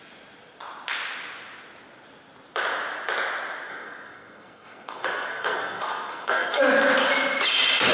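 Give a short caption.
A celluloid-type table tennis ball clicking off rackets and the table in rallies.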